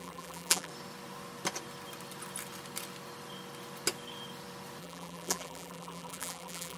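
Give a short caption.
Curling iron and hair being handled while curling: scattered sharp clicks and small taps at irregular intervals, a few louder than the rest, over a faint steady hum.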